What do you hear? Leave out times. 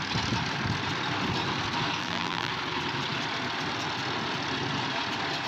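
Tractor engine running steadily while driving a Bharat Baler round baler through its PTO, the baler's pickup and chains working as it gathers loose fibre. The noise is steady and dense.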